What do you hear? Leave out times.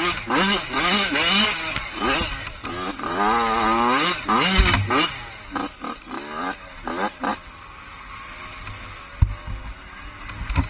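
Yamaha YZ85 two-stroke dirt bike engine revving up and down as the bike is ridden over a rough dirt trail, with wind rumbling on the helmet camera's microphone and knocks from the bumps.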